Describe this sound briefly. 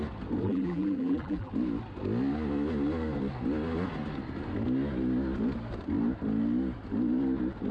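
Dirt bike engine under load on a rocky climb, revving up and down with constant throttle changes.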